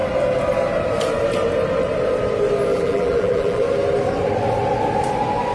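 Outdoor warning siren wailing, its pitch sliding slowly down and then rising again about four seconds in.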